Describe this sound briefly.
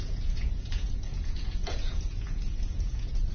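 Chopped cashews, almonds, walnuts and raisins frying in ghee in a non-stick pan over a low gas flame: a continuous fine crackling sizzle.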